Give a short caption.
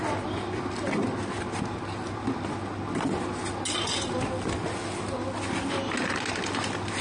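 A cardboard shipping box being slit open and pulled apart, with scraping, rustling and scattered knocks.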